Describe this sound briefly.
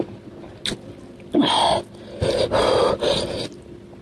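Close-miked eating: a person chewing a mouthful of masala instant noodles, eaten by hand, with wet mouth clicks and smacks.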